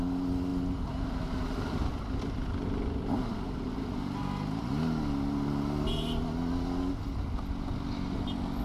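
Honda CBR600RR inline-four engine running at low revs in slow traffic, quiet through its exhaust with the catalytic converter still fitted, over wind noise, with a brief rise and fall in revs about halfway through. Near the end the engine sound cuts out and a falling whistle begins.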